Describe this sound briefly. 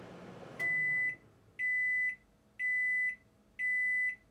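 Microwave oven running with a steady hum while salmon roe (ikura) inside bursts in sharp, irregular pops, about fifteen of them over the first two-thirds.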